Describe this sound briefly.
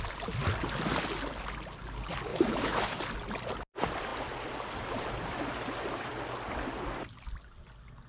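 Kayaks being paddled across a river: water splashing and rushing around the hulls, with wind on the microphone.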